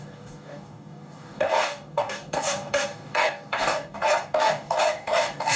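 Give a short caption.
A spoon scraping and knocking against a frying pan as cake batter is scraped out of it into a plastic mixing bowl.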